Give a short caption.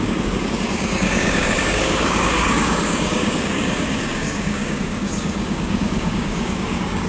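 Road traffic on a city street.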